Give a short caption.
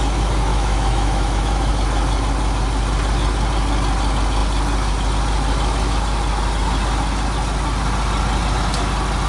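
1979 Chevrolet Corvette's small-block V8 idling steadily.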